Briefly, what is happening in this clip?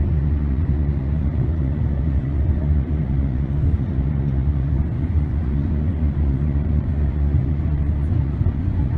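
Steady cabin noise of a Boeing airliner in descent: the low, even rush of its GE turbofan engines and airflow, heard from inside the cabin by the window.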